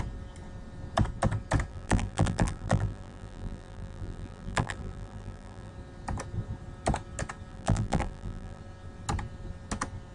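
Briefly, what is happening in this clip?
Computer keyboard typing: key presses in irregular quick runs with pauses between, over a faint steady hum.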